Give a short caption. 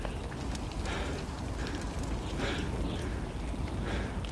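Low, steady rumble of a battlefield after the fighting has stopped.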